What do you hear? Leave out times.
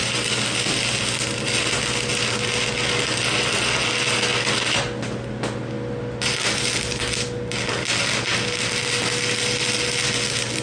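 Stick (arc) welder crackling steadily while a weld is run joining a steel post to a steel beam. The arc stops and is struck again several times.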